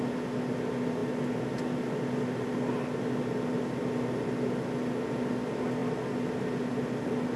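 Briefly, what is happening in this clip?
Steady cabin noise of an American Airlines MD-80 in its climb: the drone of the rear-mounted Pratt & Whitney JT8D turbofans with a steady low hum tone, over a hiss of airflow.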